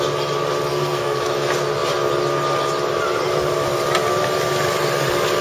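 An engine running steadily at a constant speed: an even drone made of several steady tones, with a few faint ticks over it.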